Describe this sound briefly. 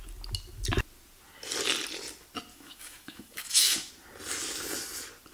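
Close-up eating sounds: noodles and broth slurped off a metal spoon in repeated short bursts, chewing, and the spoon clinking against a ceramic bowl.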